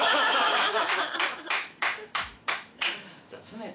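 A group of men and women laughing loudly all at once. Hand claps follow at about three a second while the laughter dies away.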